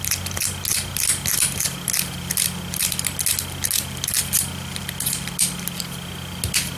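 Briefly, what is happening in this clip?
Small flathead screwdriver turning the tiny screws inside a metal RDA deck's clamp terminals.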